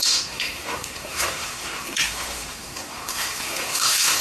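Eating sounds close to the microphone: a few sharp wet mouth smacks and clicks as orange slices and crackers are bitten and chewed, with a longer slurping suck about four seconds in.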